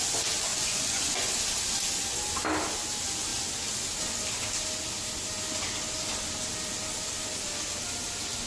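Vegetables frying with a steady sizzling hiss in a large aluminium pot for fried rice. A few clicks and knocks of cooking utensils come through, one louder knock about two seconds in.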